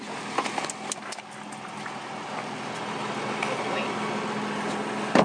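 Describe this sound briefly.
Toyota Tacoma pickup's engine idling with a steady low hum while it warms up to thaw out.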